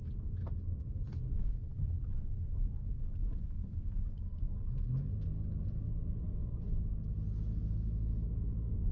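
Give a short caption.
Car engine and road rumble heard from inside the cabin while driving, low and steady.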